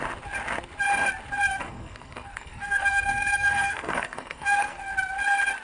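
Mountain bike disc brakes squealing in a string of on-off squeals, each held for under a second to about a second, as the rider brakes repeatedly. Underneath it the bike rattles and knocks over rocky ground, with wind on the helmet or bike camera.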